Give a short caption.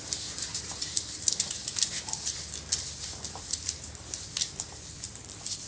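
Footsteps and a dog's claws clicking on stone paving: quick, irregular, faint clicks.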